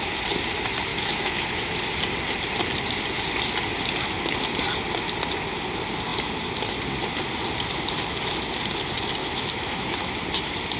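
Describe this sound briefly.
Steady outdoor ambience: an even hiss.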